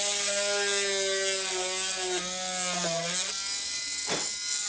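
Small handheld portable drill with a very fine bit whining as it drills a hole through a model carriage side. The pitch sags and wavers under load about two to three seconds in, then runs steady once the bit is through. There is a single light knock a little after four seconds.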